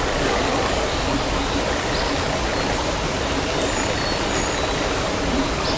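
Steady rushing and trickling of a small forest creek, with a few brief high bird chirps over it.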